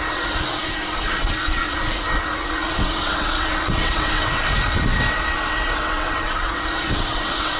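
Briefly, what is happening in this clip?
Small electric hair trimmer running with a steady buzz while it is worked over the face and head, with scattered light knocks as it is handled.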